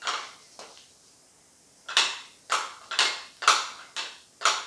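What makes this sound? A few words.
weightlifting reps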